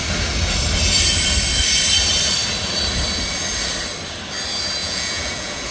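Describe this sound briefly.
Freight train of hopper cars rolling past with a continuous low rumble of wheels on rail.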